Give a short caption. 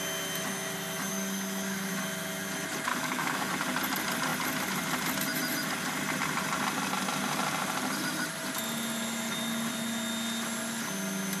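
MendelMax 3D printer running a print.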